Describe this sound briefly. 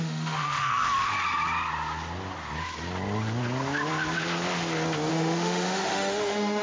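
Fiat Cinquecento rally car driven hard round a tight tarmac course: the engine revs up and down again and again through gear changes and braking, with tyres squealing.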